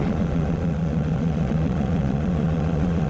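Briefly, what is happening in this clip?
M62 diesel locomotive's two-stroke V12 diesel engine (Kolomna 14D40) idling with a steady, deep, even rumble.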